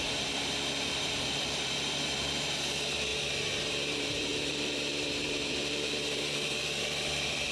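Ninja countertop blender running at high speed, puréeing a habanero, pineapple and garlic hot sauce. It runs as a loud, steady whine that dips slightly in pitch midway and comes back up.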